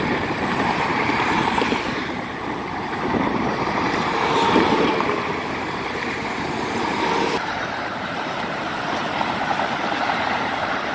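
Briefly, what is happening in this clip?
Freeway traffic: a steady rush of tyres and engines from cars and trucks, swelling several times as vehicles pass close by.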